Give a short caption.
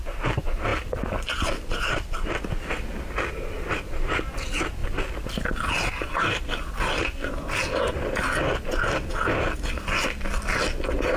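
A person biting and chewing frozen milk ice close to the microphone: rapid, continual crunching and cracking as the ice breaks between the teeth.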